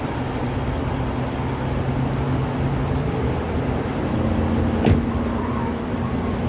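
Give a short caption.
Double-stack container freight train rolling past at a distance, a steady low rumble.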